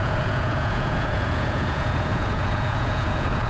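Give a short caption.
Motorcycle engine running steadily while riding, with wind and road noise; the engine note dips and climbs slowly as the speed changes.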